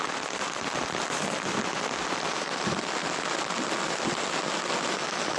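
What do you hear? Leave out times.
Rain falling steadily: a dense patter of drops.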